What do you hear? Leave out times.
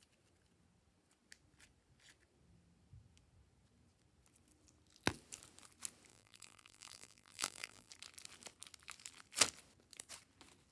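Hands squishing, stretching and folding glossy slime, making sticky crackles and sharp pops in bursts with quiet gaps between.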